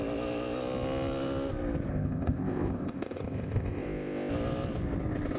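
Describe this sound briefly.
Kawasaki KX80 two-stroke dirt bike engine under way, its pitch climbing and falling back again and again as the throttle is opened and closed.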